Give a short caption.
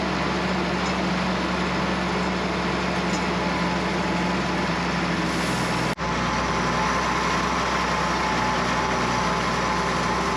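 Farm tractor engine running steadily while pulling a wheel hay rake, heard from the open operator's station.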